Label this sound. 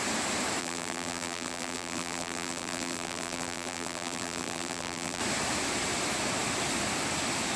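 rushing water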